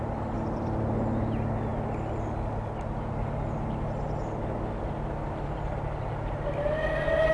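Bulleid Battle of Britain class steam locomotive 34067 Tangmere approaching, heard first as a steady distant rumble. About six and a half seconds in its steam whistle starts, one long steady note that grows louder.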